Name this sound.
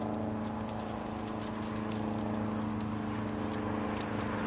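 engine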